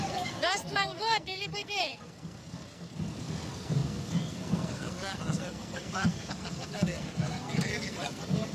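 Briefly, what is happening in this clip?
A crowd of people walking and chatting.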